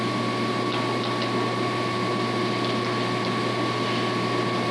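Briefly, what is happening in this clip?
Steady hum and hiss with a constant high tone underneath, the background noise of an old camcorder recording of a theatre stage.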